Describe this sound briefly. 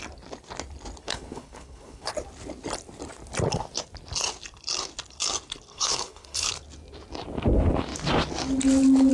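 Close-miked chewing of rice and mutton curry eaten by hand.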